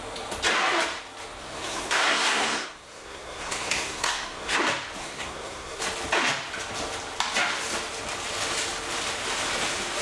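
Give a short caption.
Thin protective plastic film being peeled and pulled off an acrylic sheet by hand: a string of short, irregular rasping rips and crackles, about a dozen over the stretch.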